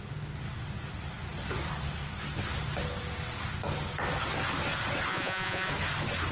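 Chicken frying in oil in a pan, the sizzle growing louder from about one and a half seconds in, as it is stirred, with a few sharp clicks of the utensil against the pan.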